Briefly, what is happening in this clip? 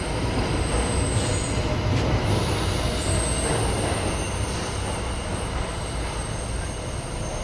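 Tyne and Wear Metrocar train pulling into an underground station platform: a steady rumble of wheels on rail.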